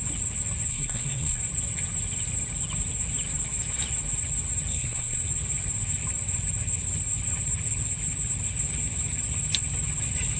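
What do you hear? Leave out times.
Riverside outdoor ambience: a steady low rumble under a continuous high, thin insect whine, with a few short clicks and rustles as the catch and net are handled.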